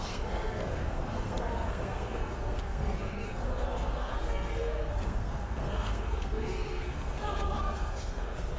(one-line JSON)
{"title": "l'viv, prospekt svobody - police et chants de noël", "date": "2013-01-15 22:56:00", "description": "Prospekt svobody. Traditionnal chants, ukrainian language\nSingers gather during the period of christmas to share their chants with the population. They walk back and forth on the square, on the melted crispy snow", "latitude": "49.84", "longitude": "24.03", "altitude": "278", "timezone": "Europe/Kiev"}